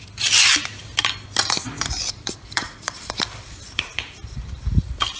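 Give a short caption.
Metal clinks, clicks and scrapes of Honda C100 rear shock parts (steel coil spring, sheathing tubes, damper rod and mount) being pulled apart, handled and set down on paper towel over concrete. Irregular.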